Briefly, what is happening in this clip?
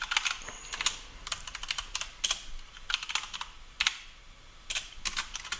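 Typing on a computer keyboard: irregular runs of quick key clicks as code is entered.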